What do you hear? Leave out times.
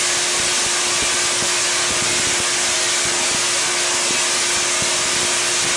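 Half-wave Tesla coil, powered by a 10 kVA pole transformer, firing continuously with a long arc jumping about 50 inches between its two toroids: a loud, steady crackling buzz with a steady pitched hum running through it.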